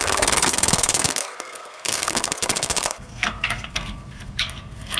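Ratchet wrench clicking rapidly as it backs out a rear brake caliper bolt on a 2011 Ford Taurus, in two runs with a brief pause between them. Fainter, scattered clicks follow.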